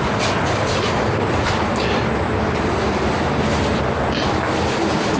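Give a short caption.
Soft, irregular footsteps and light rustles over a faint steady background hiss.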